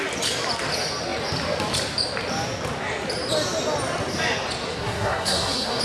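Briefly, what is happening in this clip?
Basketball game in a large gym: a ball bouncing on the hardwood court, sneakers and chatter from players and spectators echoing throughout.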